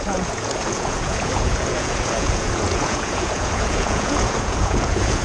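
Wind buffeting the microphone over water rushing along the hull of a sailboat under way, with gusty low rumble throughout.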